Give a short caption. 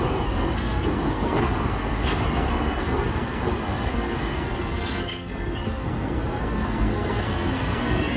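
Hiroshima Electric Railway streetcar running over the rails as it rounds a curve at low speed.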